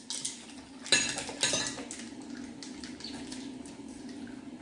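Forks and spoons clinking and scraping against ceramic dinner plates during a meal, with a few sharper clinks about a second in, over a faint steady low hum.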